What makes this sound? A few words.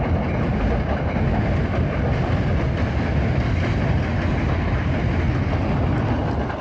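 train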